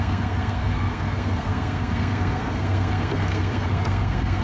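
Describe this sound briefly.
A steady low machine hum, with no clear events over it.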